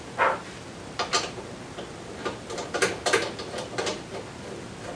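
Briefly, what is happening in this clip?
Red battery cable being fastened by hand onto a power inverter's positive input terminal: a run of short, irregular clicks and taps from the cable end and terminal fittings.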